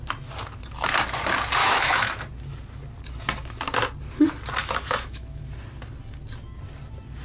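Paper French-fry carton crinkling as fries are shaken out onto a metal tray: a longer rustle about a second in, then a few shorter crinkles of the carton a couple of seconds later.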